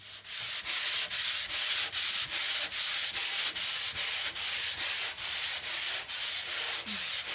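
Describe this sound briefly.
Hand sanding of a walnut countertop with sandpaper on a handled sanding block.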